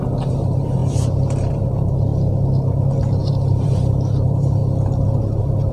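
Maruti Swift Dzire automatic creeping forward in Drive with no throttle, heard from inside the cabin: a steady low engine and road hum with a few faint ticks and clicks.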